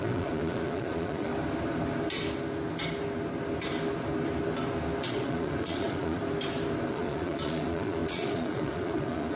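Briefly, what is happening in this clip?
Metal ladle knocking and scraping against a steel wok during stir-frying.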